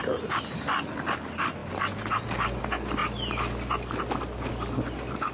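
Bulldog panting hard, in rapid, regular breaths.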